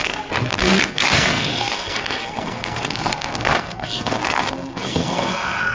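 Brown kraft wrapping paper being torn off a flat package by hand: a long loud rip about a second in, then shorter tears and crinkling.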